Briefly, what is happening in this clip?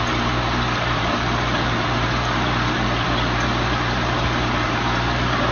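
Aquarium air stone bubbling steadily: a constant fine fizz of rising bubbles over a low, steady hum.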